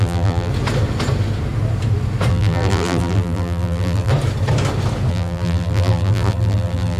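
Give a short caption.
Miniature railway train running along the track, heard from on board a carriage: a steady low rumble with irregular clicks of the wheels over the rail joints.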